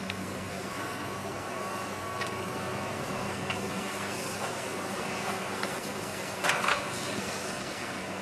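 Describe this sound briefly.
Heavy diesel earthmoving machines running steadily at a recovery of a mired excavator.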